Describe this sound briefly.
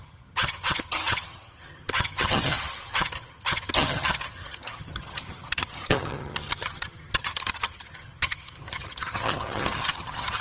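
Airsoft electric rifle (AEG) firing short bursts of rapid clicking shots, again and again, some bursts close together.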